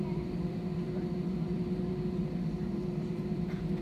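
Steady cabin noise of an Airbus A320-family jet taxiing with its engines at low power, heard from inside the cabin: an even hum with a constant low tone.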